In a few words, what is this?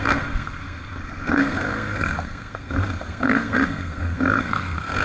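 dirt bike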